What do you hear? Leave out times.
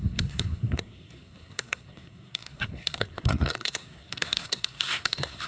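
Plastic toy excavators and trucks scraping and scooping in sand.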